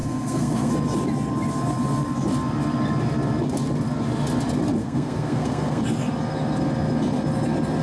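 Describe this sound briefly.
JR East 115 series electric train running, heard from its KuMoHa 115 motor car: the MT54 traction motors hum with a steady whine over the rumble and clatter of the wheels on the rails.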